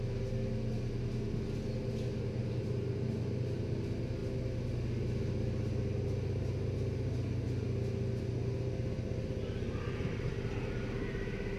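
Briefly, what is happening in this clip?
Dark ride car running along its track: a steady low mechanical hum.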